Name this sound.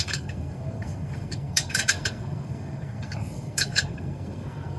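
wrench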